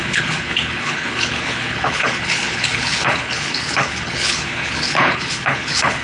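Scattered light clicks and taps of kitchen utensils against a bowl as poke is handled and tasted, over a steady low kitchen background.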